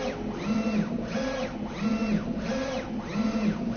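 3360 UV flatbed printer's print-head carriage sweeping back and forth while printing on acrylic: a motor whine that rises in pitch, holds, and falls on each pass, about six passes in a steady rhythm.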